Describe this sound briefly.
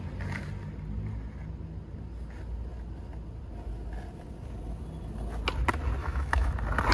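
A skateboard rolls on street asphalt with a low rumble that rises and falls, broken by about a dozen sharp clacks as the tail pops, the trucks hit and grind along a lacquered concrete curb, and the board lands or falls.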